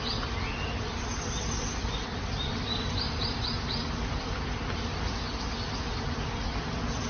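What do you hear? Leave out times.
Steady heavy rain with birds calling over it again and again.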